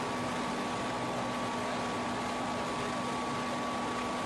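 Hydraulic single-spindle veneer peeling lathe running while it peels a log into face veneer. The machine noise is loud and steady, with a constant high whine over a low hum.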